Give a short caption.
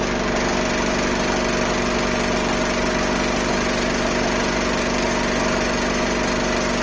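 Steady hum and hiss with a few faint held tones, unchanging throughout.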